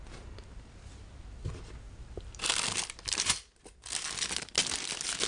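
Plastic bags of LEGO parts crinkling as they are handled and pulled from the box, in several loud bursts from about two seconds in, after a light knock or two.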